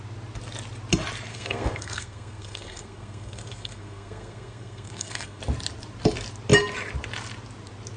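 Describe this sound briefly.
Metal fork stirring and pressing a stiff oat cookie mixture in a ceramic mixing bowl: scattered clinks and scrapes of the fork on the bowl.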